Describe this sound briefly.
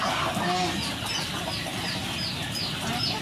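Chickens clucking, with a fast, steady run of short high chirps repeating through it.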